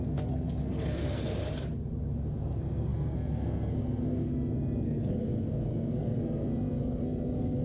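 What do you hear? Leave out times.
Tow truck's engine running at a steady pitch with a constant whine while the truck loads a dead van.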